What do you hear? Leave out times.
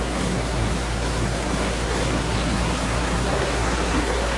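Viking 130 aircraft engine, a Honda-based four-cylinder, running steadily on the ground with its propeller turning.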